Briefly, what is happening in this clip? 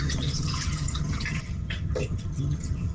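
Water trickling and dripping into a cooking pot, with scattered small drips and clicks, as the water for millet dhido is set to heat.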